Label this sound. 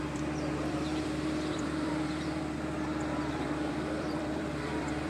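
hum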